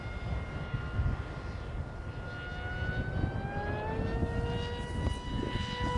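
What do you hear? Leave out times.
Electric RC jet making a fast low pass.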